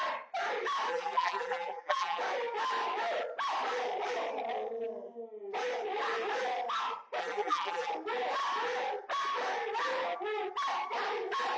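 Two crated dogs barking back and forth in quick, loud, overlapping volleys, picked up by a home security camera's microphone. The barking stops for about a second roughly five seconds in, then starts again.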